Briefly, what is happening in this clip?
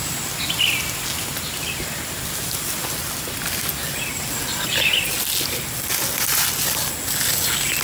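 Dry, stringy rotten log wood being torn apart by hand.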